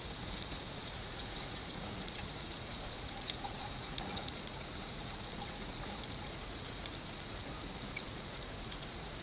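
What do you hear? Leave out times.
Underwater ambience over a coral reef: a steady high hiss with many scattered short clicks and crackles.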